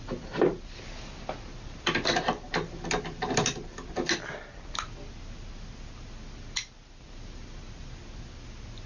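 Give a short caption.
AR-15 charging handle being fitted into the upper receiver.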